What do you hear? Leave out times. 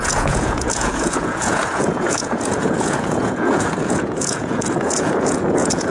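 Footsteps of a person moving quickly over dry leaf litter, crunching and rustling with each step.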